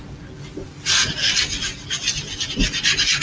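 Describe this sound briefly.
Small paintbrush stroking across watercolor paper with a soft scratchy sound, in three bursts, the last a quick run of short strokes.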